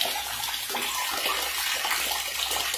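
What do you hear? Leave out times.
A few light knocks.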